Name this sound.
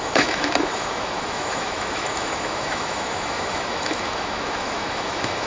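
fish trap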